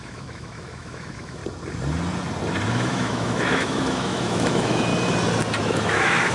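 Nissan Patrol 4x4's engine pulling under load as it climbs a rocky trail. It grows louder and rises in pitch about two seconds in, then holds a steady note, with a few short rushing noises over it.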